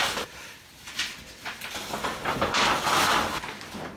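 Large paper plan sheets rustling and crackling as they are lifted and moved, in two bursts: a short one at the start and a longer, louder one about three seconds in.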